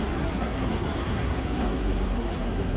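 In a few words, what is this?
freight train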